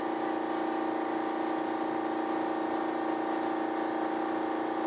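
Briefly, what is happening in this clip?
A motor running steadily at constant speed, making an even, unchanging hum.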